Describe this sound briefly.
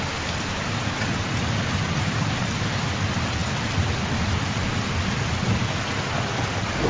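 Steady rain falling.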